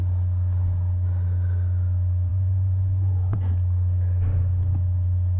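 A loud, steady low hum with faint street traffic sounds over it, including a sharp click about three seconds in.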